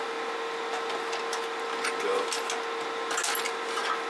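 Steady electrical hum and hiss from running bench radio and test equipment, with a few faint clicks and one sharper click about three and a half seconds in.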